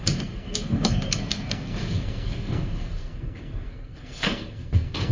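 Hydraulic elevator machinery: a steady low hum with a run of irregular sharp clicks, then a few heavier knocks near the end.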